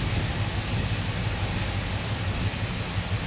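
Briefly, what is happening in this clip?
End-cab diesel switcher locomotive running as it moves slowly along the track, heard across an open field as a steady low rumble.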